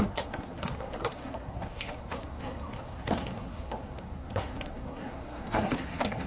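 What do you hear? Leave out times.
Scattered light clicks and knocks from a portable air conditioner's plastic back panel and fasteners being handled as the cover is unfastened and lifted off.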